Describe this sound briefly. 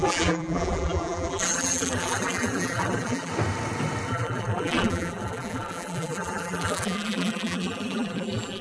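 Steel side stakes of a flatbed truck trailer being swung up and set into their sockets.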